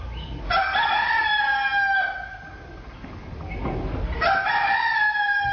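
Rooster crowing twice, each crow one long call of about a second and a half that sags slightly in pitch, over a low rumble.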